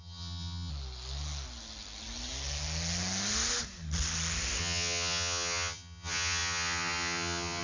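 Auto Union Typ C's supercharged 6-litre V16 engine revving: a couple of quick blips, then accelerating hard with rising pitch. The sound breaks off briefly twice, each time climbing again, and fades near the end.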